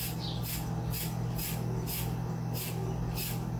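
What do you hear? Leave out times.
Carrot being peeled with a handheld vegetable peeler.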